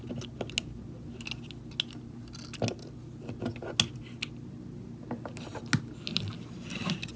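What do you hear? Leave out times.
Small die-cast toy cars and parts being handled and set down on a wooden tabletop: scattered light clicks and taps.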